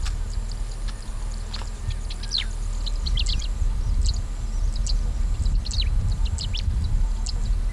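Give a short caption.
Birds chirping: many short, quick, high calls scattered throughout, over a low, uneven rumble.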